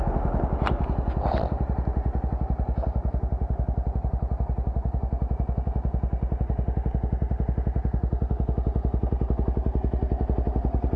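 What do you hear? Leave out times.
SYM Wolf 125cc single-cylinder motorcycle engine idling steadily, with an even exhaust beat.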